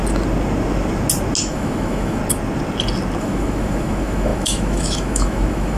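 A knife cutting a piece off a flat peach, with a few sharp clicks, then wet chewing and mouth clicks as the piece is eaten, over a steady low hum.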